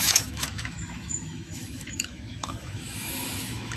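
A sheet of paper rustling as it is handled and laid flat, loudest in the first half second, followed by a few light taps, over a low steady hum.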